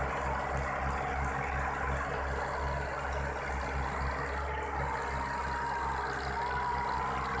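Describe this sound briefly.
Two diesel tractors, one an Ursus 2812, running hard under full load in a chained tug-of-war, their engines making a loud, steady pulsing drone.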